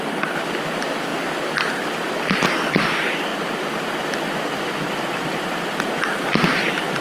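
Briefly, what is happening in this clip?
Creek water running steadily, with irregular clicks and rattles of gravel and stones being swirled and washed in plastic gold pans.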